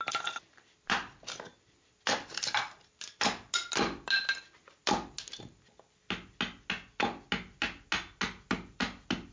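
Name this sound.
saw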